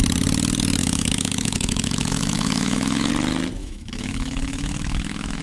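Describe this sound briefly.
Motorcycle engine running and accelerating hard.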